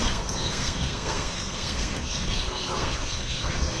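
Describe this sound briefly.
Footsteps on a concrete alley path, with small birds chirping many times in short high notes in the background.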